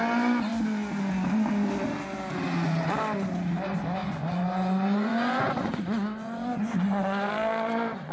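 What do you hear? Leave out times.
Turbocharged RX3 rallycross car's engine running hard around the track, its revs climbing and falling several times through gear changes.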